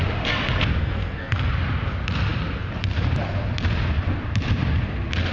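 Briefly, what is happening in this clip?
Basketball bouncing and being dribbled on a hardwood gym floor.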